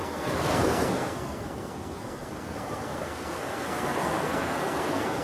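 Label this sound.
ocean waves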